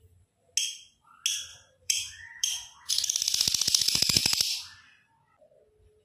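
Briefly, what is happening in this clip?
Lovebird calling.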